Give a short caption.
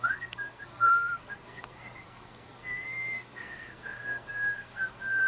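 A person whistling a short tune.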